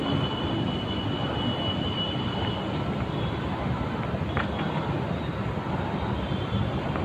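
Steady low outdoor rumble, with one short sharp knock a little under four and a half seconds in.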